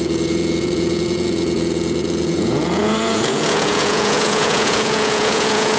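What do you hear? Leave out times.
Pro Street drag motorcycles running on the starting line.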